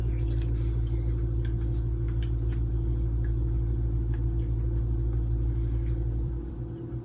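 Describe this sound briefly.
Steady low hum with faint clicks of a spoon in a bowl and soft chewing as someone eats oatmeal.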